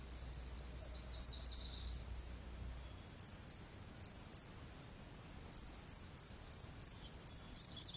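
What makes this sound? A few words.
cricket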